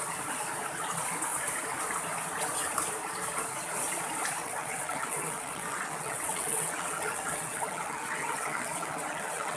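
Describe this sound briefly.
Shallow mountain stream running over rocks and small cascades: a steady rush and splash of water.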